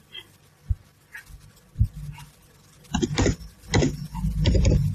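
Typing on a computer keyboard: a few separate keystrokes, then a quicker run of them from about three seconds in.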